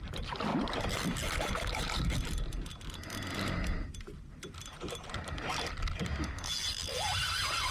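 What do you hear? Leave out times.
Spinning reel working against a hooked redfish: the drag giving line and the reel being wound in uneven bursts.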